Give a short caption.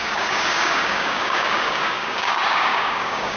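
Ice hockey play: steady scraping and hissing of skate blades on the ice.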